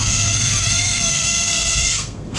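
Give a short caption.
Axial Capra 1.9 RC rock crawler's electric motor and geared drivetrain whining as it is driven. The pitch rises and falls with the throttle, and the whine stops and starts many times.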